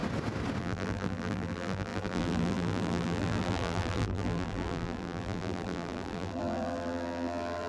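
Yamaha Ténéré 700's 689 cc parallel-twin engine running at road speed under heavy wind rush over the bike-mounted microphone. The sound breaks briefly about four seconds in. From about six and a half seconds a steady engine note with a clear pitch comes through over the wind, wavering briefly near the end.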